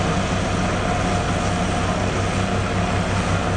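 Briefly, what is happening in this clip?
Diesel engine of a Liugong 6122E single-drum roller compactor running steadily under load as the roller travels, a loud low drone with a fast, even pulse.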